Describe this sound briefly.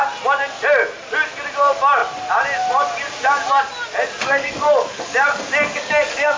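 A man's voice commentating rapidly and continuously, over the steady whirr of electric sheep-shearing handpieces running.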